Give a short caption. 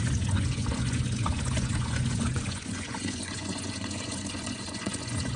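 Portable washing machine running: a steady low motor hum under a constant rush of water as the tub fills and churns with towels.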